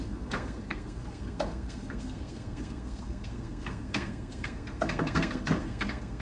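Wooden spatula stirring ground meat in a metal frying pan, scraping and tapping against the pan in scattered light clicks that get busier over the last two seconds.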